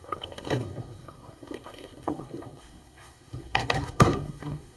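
Peeled garlic cloves tipped off a plate into a wooden mortar: a scatter of light knocks and clatters, the loudest about four seconds in.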